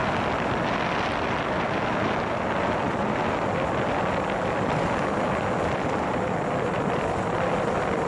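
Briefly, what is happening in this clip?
Steady rush of wind on the microphone from a moving motorcycle, with the engine running steadily underneath.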